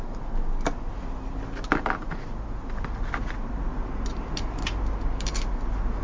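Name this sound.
starter motor parts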